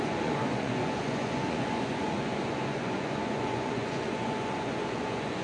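Steady drone of a standing Humsafar Express train's power car, its generator sets and cooling fans running behind louvered grilles, with a steady whine through it.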